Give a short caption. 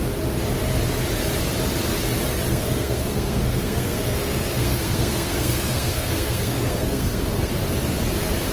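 Compressed-air paint spray gun hissing steadily as the trigger is held and paint goes onto the car's panels.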